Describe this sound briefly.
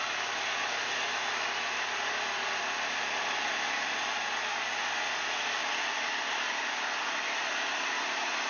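Steiger four-wheel-drive farm tractor's diesel engine running steadily at a standstill, a constant loud hiss over a low hum that neither rises nor falls.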